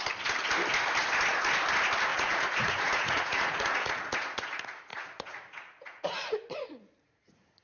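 Audience applauding in a hall, starting suddenly and loud, then thinning out and dying away over the last couple of seconds. A brief cough-like vocal sound comes near the end.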